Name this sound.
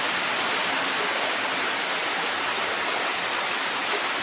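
fish tank water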